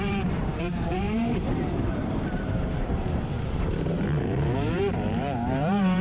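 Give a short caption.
Stark Varg electric motocross bike being ridden.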